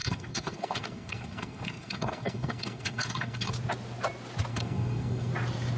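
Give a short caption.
Metal parts and tools being handled on a workbench: a string of sharp clinks, clicks and knocks.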